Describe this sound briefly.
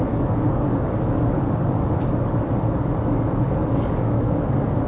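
Boeing 787-9 cabin noise in flight: a steady, loud rumble and rush from the engines and the air streaming past the fuselage, with a few faint ticks.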